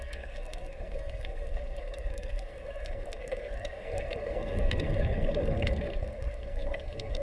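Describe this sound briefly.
Underwater water noise heard from inside a camera's waterproof housing.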